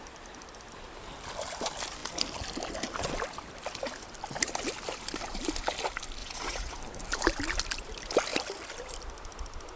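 Shallow stream water trickling and splashing around a wading angler's legs, with many irregular small splashes and bubbling sounds that grow busier about one and a half seconds in.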